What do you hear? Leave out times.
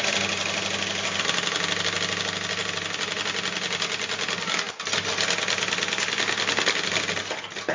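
Industrial sewing machine stitching through canvas in several runs with brief stops, its steady motor hum under rapid needle strokes.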